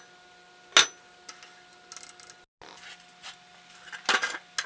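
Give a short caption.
Hand wrenches clinking and knocking against the steel blade, nut and housing of an electric lawn edger as the blade nut is worked loose.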